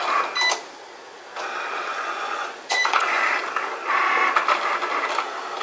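Cricut Explore-series cutting machine at work on a print-then-cut sheet: its carriage and roller motors whir in runs of about a second with short pauses, a near-quiet stretch about a second in, and a couple of light clicks.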